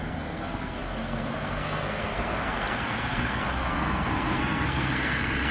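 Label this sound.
vehicle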